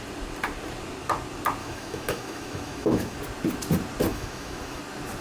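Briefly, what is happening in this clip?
Scattered light knocks and clinks of hard objects being handled, about ten in all.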